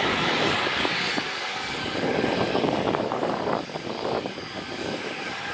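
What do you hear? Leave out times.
Boeing 737-800's CFM56 jet engines running at low power as the airliner rolls along the runway.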